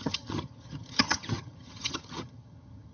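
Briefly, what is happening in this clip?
Hands kneading and pressing thick slime, which gives off dense clusters of sticky crackling pops and squelches.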